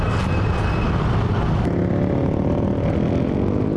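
Motorcycle engines running while riding. Over the last second or so an engine speeds up, its pitch rising.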